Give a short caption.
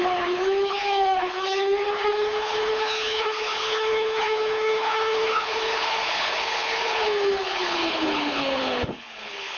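Electric router in a mortising jig cutting a lock mortise in the edge of a wooden door.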